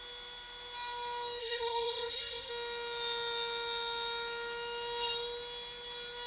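Trim router fitted with a 1/4-inch upcut spiral bit running at speed as it cuts a slot in a wooden panel: a steady high whine that grows louder and brighter about a second in.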